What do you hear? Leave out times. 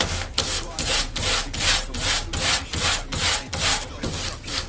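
Folded sandpaper rubbed quickly back and forth over the denim of a pair of jeans, distressing the fabric at the knee.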